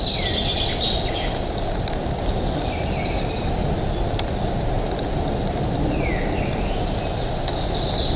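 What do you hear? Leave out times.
Open-air mountain ambience. Small birds chirp and trill, with a few short falling whistles, over a steady low background rush.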